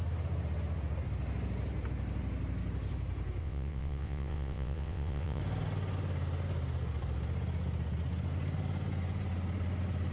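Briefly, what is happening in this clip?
Side-by-side UTV engine running steadily while driving a dirt trail, heard from on board.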